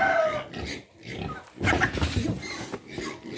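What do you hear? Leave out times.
Pigs in a pen squealing and grunting in irregular calls.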